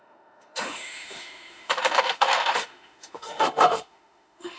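Metal tongs clinking and scraping against the stainless-steel inner pot and metal trivet of an Instant Pot as the trivet with the roast is lifted out, in several bursts of clatter.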